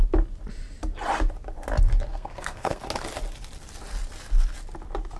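Plastic shrink wrap crinkling and tearing as it is peeled off a sealed cardboard box of trading cards, with irregular taps and clicks of the box being handled.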